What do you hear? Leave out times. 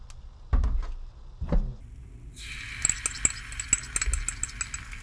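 Beaten egg sizzling as it is poured into a hot oiled nonstick frying pan, to fry a thin egg-sheet garnish.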